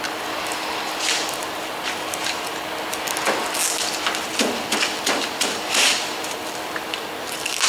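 Clear plastic cling wrap being stretched and pressed over a car hood wet with paint stripper, crinkling and crackling in short irregular bursts.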